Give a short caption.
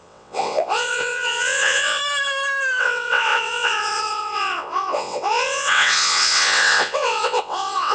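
Infant crying hard: short sobbing cries.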